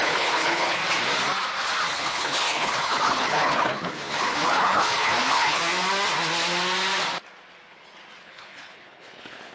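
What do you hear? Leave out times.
Rally cars at full throttle, engines revving up and down through gear changes, a Mitsubishi Lancer Evolution's tyres skidding as it slides through a tight corner.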